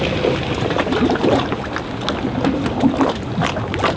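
Water sloshing and trickling around an aluminum boat hull and trailer as the boat is backed into the water at a launch, with scattered light knocks.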